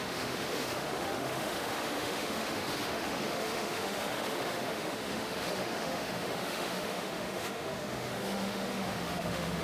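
Speedboat outboard engines passing at speed. The drone falls in pitch at the start, then rushing water and wind on the microphone take over, and near the end the drone of an MTI's quad Mercury 450R outboards comes back.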